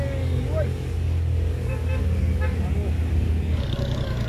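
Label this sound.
truck engine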